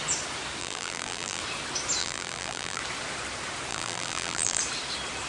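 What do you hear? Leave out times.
Forest ambience.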